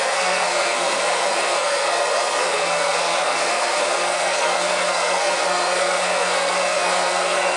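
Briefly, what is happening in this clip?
Small electric transfer pump running steadily, pushing propylene glycol antifreeze through the boiler's heating zones and back into a bucket to purge air from the system.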